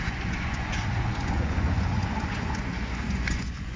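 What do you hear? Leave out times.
Chopped pork frying and sizzling in bubbling fat on a street-taco comal, with frequent clicks and scrapes of a metal spatula and tongs against the hot steel, over a steady low hum.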